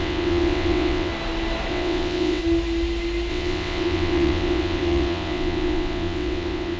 monday morning, inside and outside merge
Sonopoetic paths Berlin
Deutschland, European Union, 7 September 2015, ~10:00